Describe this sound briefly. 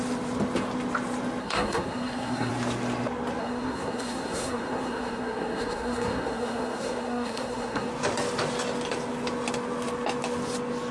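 Steady hum of kitchen appliances, with a few sharp metal clanks and knocks as a metal baking tray of pies is handled and slid into a countertop oven.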